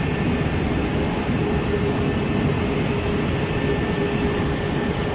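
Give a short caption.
Steady room noise from air conditioning: an even hiss with a faint hum underneath.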